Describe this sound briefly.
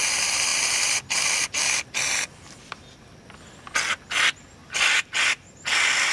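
Aerosol brake cleaner sprayed into a scooter speedometer cable sheath, flushing out the old factory grease. It comes as a run of hissing blasts.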